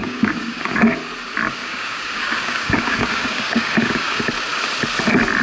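Road traffic passing through a junction, heard from a stopped bicycle: vehicles going by, with a few short knocks in the first second and the traffic noise growing louder through the second half.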